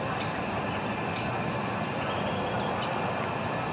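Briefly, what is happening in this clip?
Small songbirds chirping and singing in quick runs over a steady background rush of outdoor noise.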